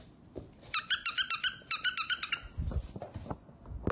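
A squeaky toy squeaked in a quick run, about eight high squeaks a second for a second and a half. A few dull thuds and a sharp knock follow near the end.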